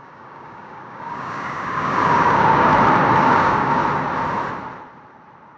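A rushing whoosh that swells slowly to a peak about three seconds in, then fades away, like something passing by.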